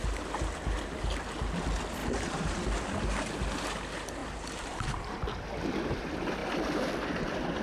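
Wind buffeting the microphone in uneven gusts over the wash of sea water lapping below.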